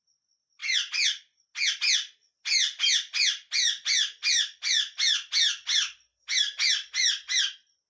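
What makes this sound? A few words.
parakeet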